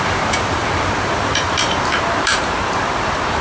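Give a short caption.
Scattered sharp metallic clicks of a tool working the bicycle seat-post saddle clamp bolt as it is tightened, coming singly or a few close together.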